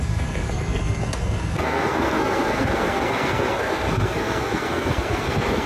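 Wind rushing over the microphone while moving along a road. It starts as a low rumble, and about one and a half seconds in it changes abruptly to a broader, fuller rush.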